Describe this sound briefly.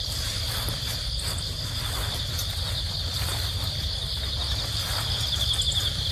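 Insects chirring steadily in one continuous high-pitched band, over a steady low rumble and faint scattered clicks.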